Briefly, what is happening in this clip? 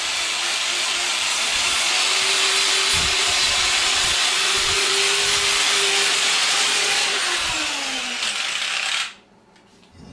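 Angle grinder with a flap disc grinding rust and scale off the steel face of an anvil: a steady motor whine over a harsh grinding hiss.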